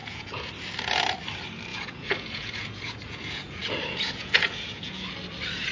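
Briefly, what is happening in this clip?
An automatic scooter's rubber CVT drive belt and rear clutch-pulley assembly being worked off the shaft by hand, giving a series of scrapes and rubs.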